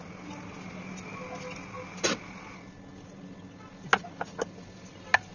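A bowl and kitchen utensils being handled: several sharp separate clicks and knocks over a steady low background hum.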